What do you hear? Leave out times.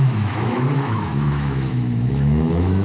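Rally car engine running hard on a tight gymkhana course.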